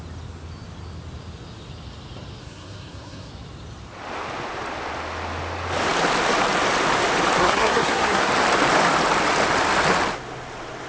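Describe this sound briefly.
Fast-flowing river rushing over rocks and around a fallen log.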